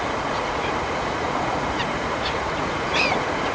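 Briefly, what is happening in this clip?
Scattered short calls from wetland birds over a steady background hiss.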